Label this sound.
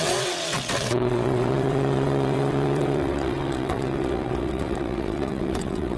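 car engine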